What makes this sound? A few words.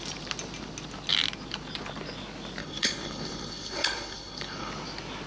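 lighter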